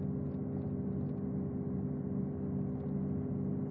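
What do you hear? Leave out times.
MAZ-251 coach heard from inside the passenger cabin while cruising at steady speed: its diesel engine gives an even, steady drone over tyre and road noise. A few faint clicks of cabin rattle come through now and then.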